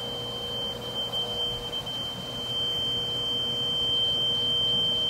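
Steady, unbroken high-pitched test tone, the NAB wow-and-flutter test signal, played back from tape on a Sony TC-850 reel-to-reel deck running at 15 ips.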